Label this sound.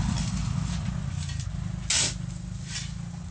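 shovel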